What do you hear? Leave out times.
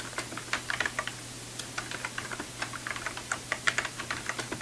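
Computer keyboard typing: irregular runs of quick keystrokes with short pauses between words, over a steady low hum.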